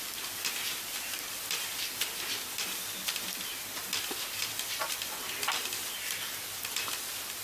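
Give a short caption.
Metal knitting needles ticking and clicking as rib stitches are worked, knits knitted and purls purled.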